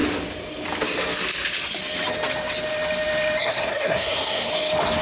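Envipco Ultra 48 reverse vending machine running as it takes in a container: a steady mechanical whirring with small clicks, joined about two seconds in by a steady hum that stops near the end.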